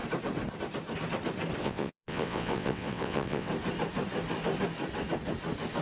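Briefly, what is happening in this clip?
Steam tank locomotive under way, heard from its footplate.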